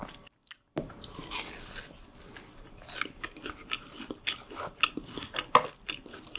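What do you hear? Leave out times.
Close-miked eating sounds: biting, crunching and chewing crispy food.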